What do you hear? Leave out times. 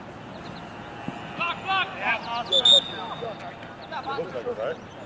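Players shouting on the field.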